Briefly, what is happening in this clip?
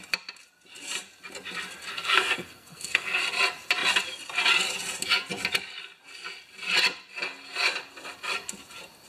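Clicks, taps and scraping of metal and plastic as a lawnmower's recoil starter parts are worked by hand in their housing.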